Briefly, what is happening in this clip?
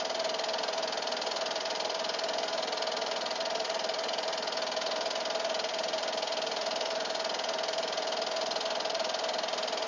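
8mm film projector running: a steady mechanical whir with one constant tone through it.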